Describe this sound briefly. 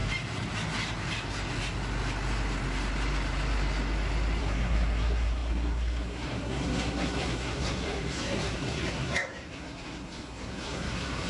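Heavy diesel dump trucks driving past on a rough road, engines running with a steady low drone.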